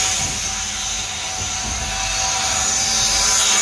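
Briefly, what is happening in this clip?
Small electric drone motors and propellers of a four-engine model Lancaster bomber flying round a pole.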